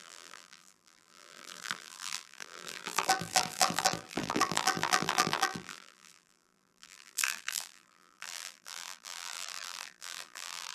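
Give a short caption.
Hand-pump pressure sprayer misting degreaser onto an engine block in repeated short hissing bursts.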